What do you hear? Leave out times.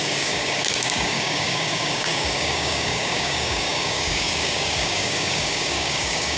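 Steady hiss of steam driving a 3D-printed polycarbonate impulse steam turbine.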